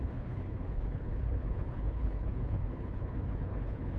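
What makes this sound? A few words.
car engine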